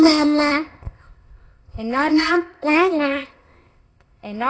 Paolo VI TA, Italia - Le mie prime parole
elicottero... aereo.... mamma, papà, nonna e nonno... e Daaaaa!